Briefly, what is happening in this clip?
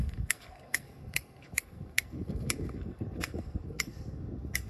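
A cat crunching dry kibble.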